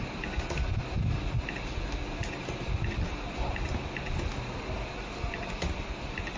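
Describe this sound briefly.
Computer keyboard keys and mouse clicks.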